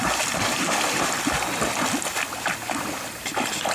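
Black Labrador pup swimming, with irregular small splashes and sloshing from her paddling in pond water as she reaches a floating mallard duck.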